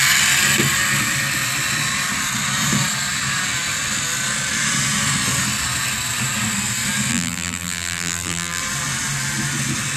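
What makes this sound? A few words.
model bus motor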